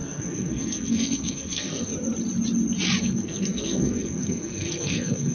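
A cricket trilling steadily in a high, pulsing tone, with a few short rustles of paper and plastic bags being handled.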